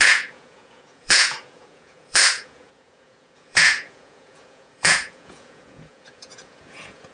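Five sharp hand claps, about one a second, used as the loud-sound trigger that switches a micro:bit's light on and off.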